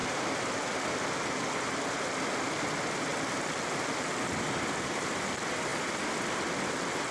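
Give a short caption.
Torrential downpour of heavy rain, a loud steady hiss of rain pouring onto the ground and hard surfaces.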